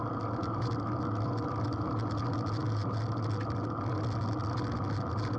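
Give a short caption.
Motor engine running steadily at an even speed close to the microphone, with a rushing noise over it throughout.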